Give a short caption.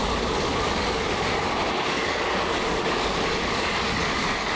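Express passenger train passing a station platform at high speed.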